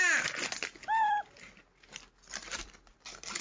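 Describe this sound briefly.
Baby monkey giving two arched calls in a row.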